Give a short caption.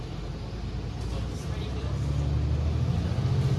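Interior of a 2019 New Flyer XD60 articulated bus under way.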